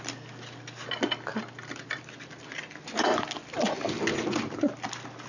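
Dogs being hand-fed food scraps: scattered small clicks and taps of them taking and chewing the food, with a louder brief sound a little over two and a half seconds in.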